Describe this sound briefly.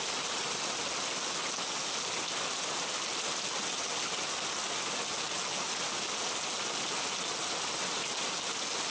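Steady continuous rain falling on hard surfaces: an even, unbroken hiss of drops that holds at one level.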